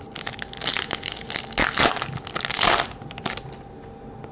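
Foil wrapper of a Topps Chrome baseball card pack being torn open and crinkled: a run of crackling rustles over about three seconds, loudest near the middle.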